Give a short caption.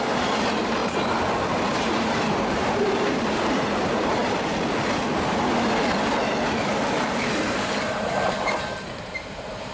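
CSX freight train of auto rack cars rolling past close by on steel wheels, a loud steady din.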